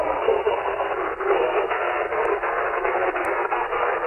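Receiver static from a WebSDR software-defined radio tuned to the 27 MHz CB band in upper sideband. It is a steady hiss squeezed into a narrow voice-width band, with a few faint clicks from impulse noise on the band.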